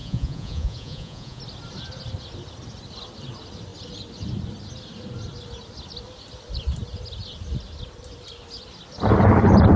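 Thunder: after faint low rumbling, a loud clap breaks in suddenly about three-quarters of the way through and keeps rumbling. Birds twitter high and continuously throughout.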